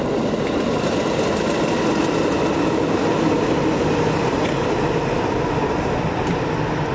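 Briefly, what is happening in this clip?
Electric commuter train running along the line: a steady rumble of wheels on rails with a faint motor whine.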